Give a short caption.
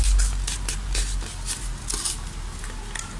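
A sheet of paper being folded and creased by hand for origami: faint, irregular crisp crinkles and taps.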